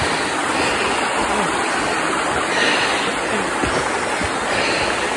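Steady rushing of flowing water, with a few soft footsteps on the rocky trail.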